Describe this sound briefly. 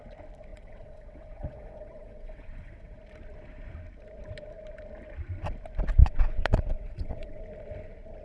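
Muffled underwater sound picked up by a camera in shallow sea water.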